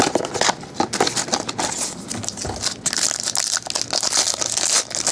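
Packaging of a trading card pack being crinkled and torn open by hand: an irregular run of sharp crackles.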